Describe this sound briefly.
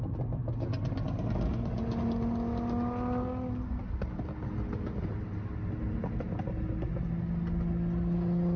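Car engines accelerating on a highway, heard from inside a moving car.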